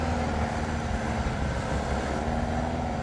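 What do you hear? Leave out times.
Mercedes-Benz Unimog 421's 2.4-litre diesel engine running as the truck climbs over rough off-road terrain, its revs rising and falling throughout.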